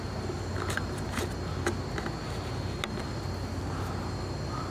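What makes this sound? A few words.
room tone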